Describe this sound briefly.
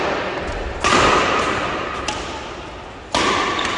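Badminton rally.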